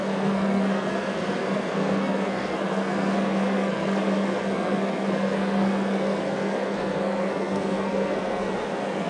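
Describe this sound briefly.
Steady machinery hum from the 20,124-TEU container ship EVER GENTLE passing close by, a constant low drone with a fainter higher tone over an even rush.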